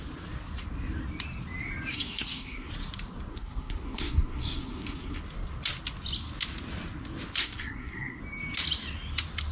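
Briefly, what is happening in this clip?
Sharp clicks and knocks, scattered throughout, from the Big Agnes Copper Spur HV UL2's tent pole sections being handled and snapped together.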